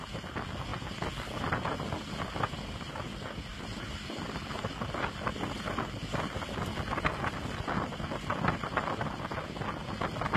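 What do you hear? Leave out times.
Motorboat under way towing a parasail: wind rushing over the microphone mixed with the boat's running and water slapping and splashing at the hull in frequent short splashes.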